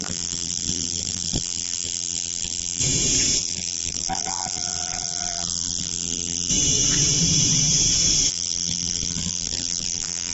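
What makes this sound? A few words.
rooster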